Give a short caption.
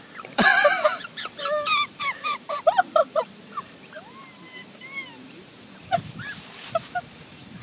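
A magpie giving a series of short chirps and squeaky calls while being held and petted.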